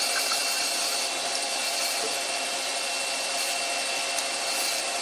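Doosan CNC lathe running with its spindle turning at about 700 rpm: a steady machine whir with a few constant tones in it.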